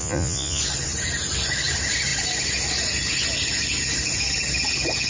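Fishing reel being wound, a fast, even mechanical ticking whir.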